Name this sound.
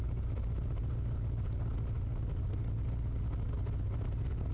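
car engine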